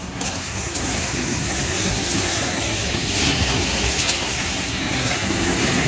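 Steady rushing outdoor noise: wind buffeting the microphone, with the sea on a shingle beach behind it.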